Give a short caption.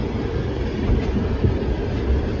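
Jeep Gladiator's engine running low and steady as the truck crawls over rock, heard from inside the cab.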